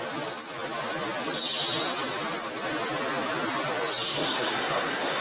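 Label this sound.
bird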